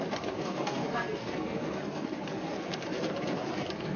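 A train rolling along the track, heard from on board: a steady rumble of wheels on rail with faint clickety-clack.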